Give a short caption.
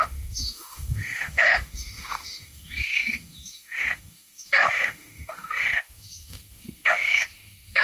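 Frogs croaking at a pond.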